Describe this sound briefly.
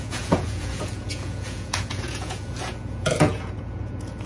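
Plastic meat packaging being handled: cling wrap rustling and crinkling as a chop is unwrapped from its foam tray and laid on a wire cooling rack, with a few sharp light taps.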